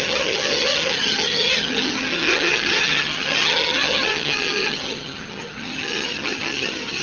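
Several 1/8-scale RC off-road buggies racing together, their motors revving up and easing off in overlapping, rising and falling high pitches.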